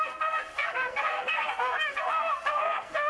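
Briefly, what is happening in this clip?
A pack of four beagles baying together in an unbroken, overlapping chorus as they run.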